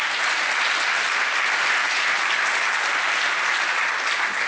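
Audience applauding in a lecture hall, a dense patter of many hands clapping that fades out near the end.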